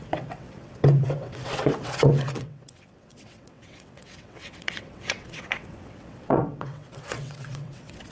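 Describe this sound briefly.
A cardboard box being opened and handled.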